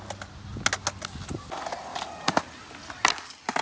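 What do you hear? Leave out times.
Skateboard wheels rolling on smooth concrete with a steady low rumble, broken by many sharp clacks as the board hits the concrete.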